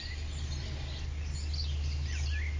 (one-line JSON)
{"title": "rural atmosphere, a. m. - Propach, rural atmosphere, 4 a. m.", "description": "recorded june 1, 2008 - project: \"hasenbrot - a private sound diary\"", "latitude": "50.85", "longitude": "7.52", "altitude": "263", "timezone": "GMT+1"}